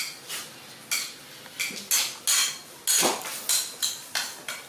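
Metal cutlery clinking against a dish: about a dozen sharp taps at an uneven pace, each with a short ring.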